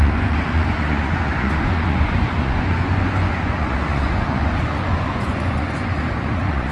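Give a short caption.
Steady outdoor ambience: a low rumble under an even hiss, with no distinct events.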